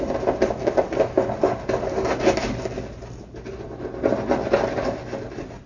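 Omega Pro 48 boar-bristle shaving brush face-lathering thick shaving soap on a bearded cheek and neck: a faint, quick scratchy swishing of many short strokes. It pauses briefly about three seconds in, resumes, and dies away near the end. The denser sound is the lather thickening up.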